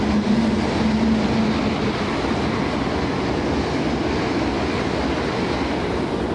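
Keikyu electric train passing through a station at speed without stopping, as a kaitoku (limited express), with the steady rush of wheels and running gear going by. There is a low hum in the first two seconds, and the noise fades away near the end as the last car clears the platform.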